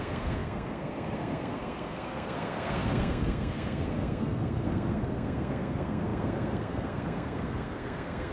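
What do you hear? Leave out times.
Sea surf breaking and washing up a sandy beach.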